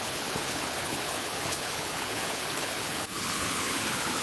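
Small waterfall pouring down a rock ledge into a pool: a steady rush of falling water that starts suddenly and grows a little louder about three and a half seconds in.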